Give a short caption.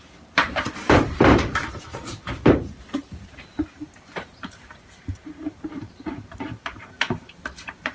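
Handling noise from a plastic bucket being tipped and scraped out with a spatula: scattered clicks, knocks and scrapes.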